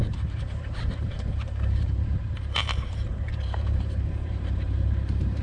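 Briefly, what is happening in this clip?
A vehicle driving over rough ground, its engine and road noise a steady low rumble, with a few light knocks and rattles.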